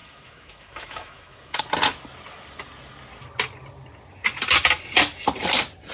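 Plastic model kit parts and clamps being handled on a work mat: a few sharp plastic clicks, then a quick cluster of louder clacks about two-thirds of the way through.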